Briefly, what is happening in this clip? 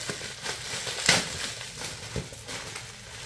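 Plastic packaging crinkling and rustling as it is opened by hand, with three sharp snaps scattered through it.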